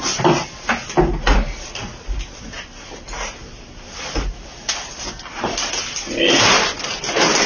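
Handling noise from gaming chair parts being fitted by hand: scattered light knocks and clicks, with a longer noisy swish near the end.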